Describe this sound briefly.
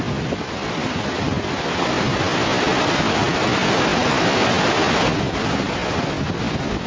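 Large waterfall plunging onto boulders: a loud, steady rush of falling water and spray, with wind buffeting the microphone.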